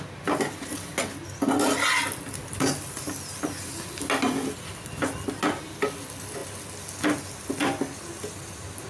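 A flat spatula scraping and pressing a paratha on an oiled tawa: a dozen or so irregular scrapes and taps, with a faint sizzle of frying oil underneath, as the paratha is shallow-fried in oil.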